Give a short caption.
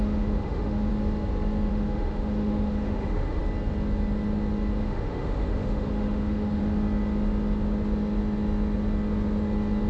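Steady cockpit noise of an Airbus A310 with its engines running.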